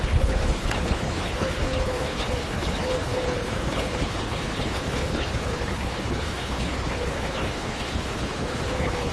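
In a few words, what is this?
bird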